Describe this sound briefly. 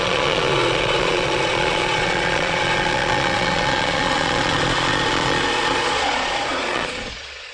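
Jigsaw sawing through a wooden board, its motor running steadily.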